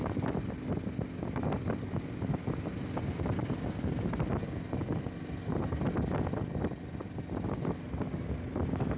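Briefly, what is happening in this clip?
Auto-rickshaw's small engine running as it drives, heard from inside the open cabin, with many knocks and rattles from the body over the first two-thirds.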